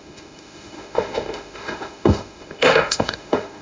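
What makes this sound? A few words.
card handling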